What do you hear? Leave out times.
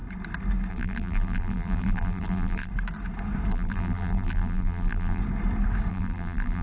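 Mountain bike riding over a dirt trail: steady tyre rumble and wind on the GoPro 3's microphone, with frequent light clicks and rattles from the bike.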